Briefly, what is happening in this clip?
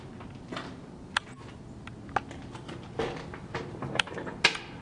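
Irregular sharp clicks and knocks from a glass entrance door being handled as it opens and swings shut, with footsteps.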